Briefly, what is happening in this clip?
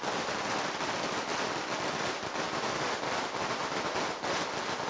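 A long string of firecrackers going off in a dense, unbroken crackle of rapid small bangs.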